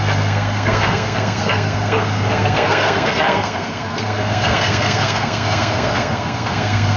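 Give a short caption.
Caterpillar 315 hydraulic excavator's diesel engine running steadily, its drone swelling and easing as the machine works. Over it, wooden debris cracks, splinters and clatters as the bucket and thumb break up and shift the wreckage, with several sharp crashes.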